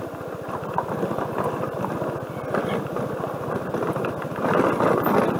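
Suzuki Burgman 200 scooter's single-cylinder engine running steadily at low road speed, with its tyres on a loose gravel road. It gets louder from about four and a half seconds in.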